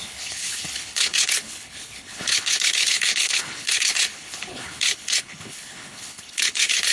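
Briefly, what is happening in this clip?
Camera shutters firing in rapid burst mode: several runs of fast, evenly spaced clicks.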